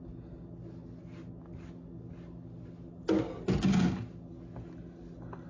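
A plastic cutting board clattering into a stainless steel sink about three seconds in, with a second burst of knocks just after. Before that there are only faint taps and a low steady hum.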